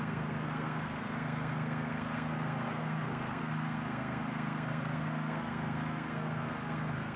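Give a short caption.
An engine running steadily at idle: a low, even hum that does not change.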